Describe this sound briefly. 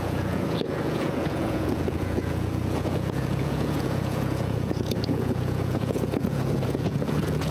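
Ford Bronco's engine running steadily at low revs as it crawls over rocks, with a few short knocks.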